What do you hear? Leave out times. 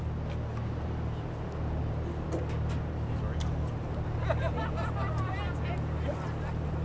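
Tour boat's engine running with a steady low drone.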